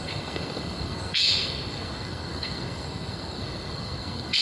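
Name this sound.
bird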